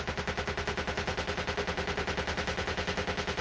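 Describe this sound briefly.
GU-81 vacuum-tube Tesla coil on a staccato driver, its spark discharge firing as a rapid, even stream of sharp cracks.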